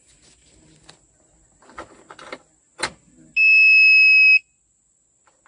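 Ignition key turned in a Komatsu PC200-7 excavator's cab: a sharp click, then the cab warning buzzer sounds one steady, high beep for about a second. Only a few faint clicks follow and the engine does not crank, because the starter motor only clicks instead of turning.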